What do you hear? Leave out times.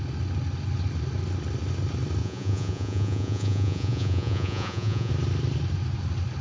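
A State Railway of Thailand GEK-class diesel-electric locomotive idles at the platform with a steady low hum.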